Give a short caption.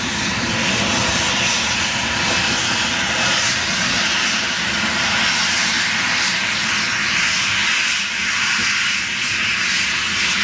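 Boeing 737-800 CFM56 turbofan engines running at high thrust for take-off: a steady, loud rush of jet noise with a faint whine over it.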